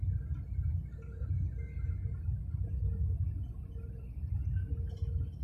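Low, pulsing rumble of road and wind noise from a vehicle moving at highway speed, heard from inside the cabin.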